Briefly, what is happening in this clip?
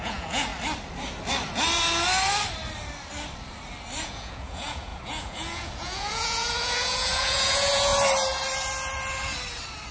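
Nitro RC buggy's small glow-fuel engine running and revving up and down as the car drives.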